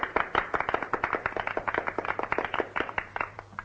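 Audience applauding, with many hands clapping at once; the applause thins out and dies away shortly before the end.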